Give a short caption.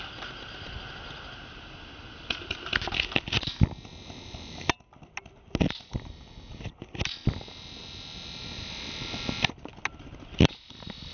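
Paintball markers firing: sharp pops, some loud and close, others fainter and in quick rapid-fire strings, scattered irregularly throughout.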